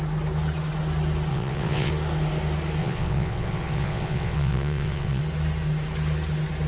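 Motor yacht's inboard engines running steadily underway, a deep drone with a slow, regular throb.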